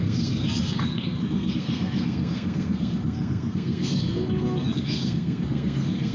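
Small birds chirping now and then over a steady low rumble.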